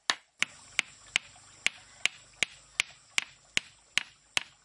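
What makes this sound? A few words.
hammering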